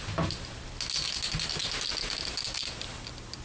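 A rapid run of small, high clicks and jingles, like small hard objects rattling, lasting about two seconds, after a soft knock near the start.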